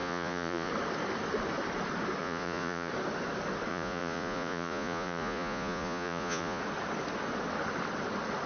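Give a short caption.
Steady rushing of a mountain stream, an even hiss of flowing water.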